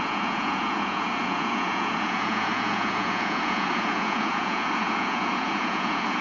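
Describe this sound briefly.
Steady hiss of static from the speaker of a 1976 RCA XL100 colour portable TV (CTC74 chassis), just powered up after years unused.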